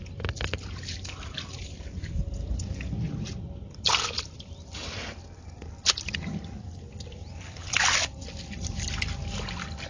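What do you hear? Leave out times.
Shallow muddy water splashing and sloshing as hands grab climbing perch, with a dozen or so sharp, irregular splashes.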